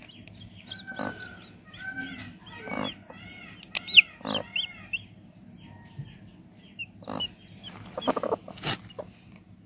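Broody hen on her nest giving a run of short calls for a few seconds, then a few soft rustles and faint calls near the end.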